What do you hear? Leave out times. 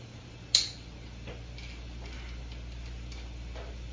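Plastic mesh clips of a Snoo bassinet snapping into place on the frame.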